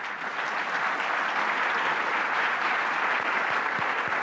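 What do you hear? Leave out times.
A large audience applauding loudly and steadily.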